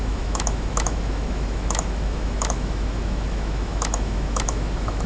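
Computer mouse button clicking, about eight short sharp clicks, some in quick pairs, as reference lines are picked to place dimensions, over a steady low hum.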